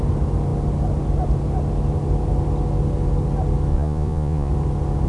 In the bank, Dogs barking, The distant sound of fishing vessels, Birds singing
Zoom H2n MS +XY
Husi Township, 澎13鄉道, 21 October 2014